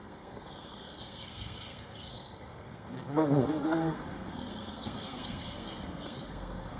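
A bumblebee buzzing with its wings, loudest for about a second near the middle with a wavering pitch, then fainter.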